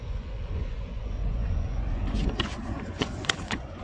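Low steady rumble of idling truck engines, with about half a dozen sharp clicks in the second half.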